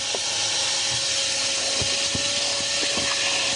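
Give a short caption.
Vacuum cleaner running steadily with a constant whine, as the inside of a car is vacuumed.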